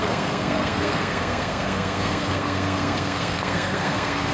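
Steady outdoor marina ambience: wind on the microphone, with a faint low machine hum underneath.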